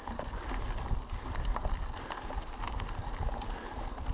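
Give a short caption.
Mountain bike climbing a dirt forest trail: tyres crunching over packed dirt and small stones, with frequent small clicks and rattles from the bike over a low, uneven rumble.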